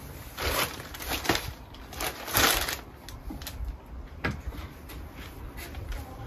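Plastic mailer bag crinkling in a few short rustles as it is picked up and handled, followed by a few faint ticks.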